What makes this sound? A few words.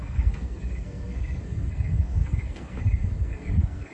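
animal call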